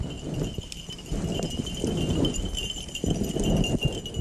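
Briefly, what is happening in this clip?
Footsteps and rustling through brush and dry leaves, with a faint high ringing throughout.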